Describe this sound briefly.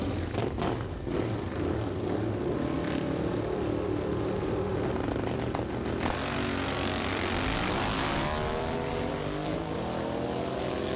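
Drag-racing motorcycles running loud at the starting line.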